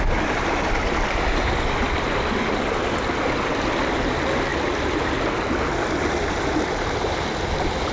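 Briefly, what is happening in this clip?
Floodwater rushing across a street in a steady, even roar of flowing water.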